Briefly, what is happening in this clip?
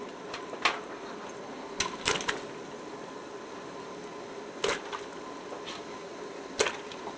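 Live crawfish dropped one at a time into a stainless steel pot of boiling water, making irregular clicks and small plops.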